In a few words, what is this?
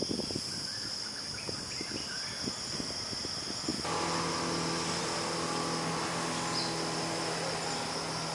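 insects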